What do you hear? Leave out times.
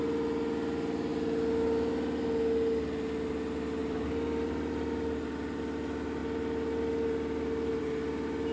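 2016 JCB 3CX backhoe's diesel engine running steadily while the backhoe works, with a steady whine over the engine hum.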